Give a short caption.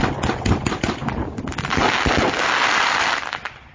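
A 30-shot consumer firework cake (Sit Boy by No Name Fireworks) firing shot after shot.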